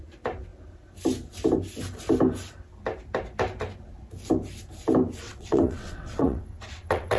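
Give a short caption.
A paintbrush dabbing and brushing a glue-and-water mix onto a paper napkin laid over a glass jar, heard as a run of irregular soft taps.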